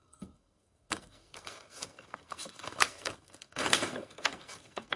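Small metal keys and a cheap toy padlock jangling and clicking as they are handled, starting about a second in as an irregular run of light rattles with a few sharper clicks.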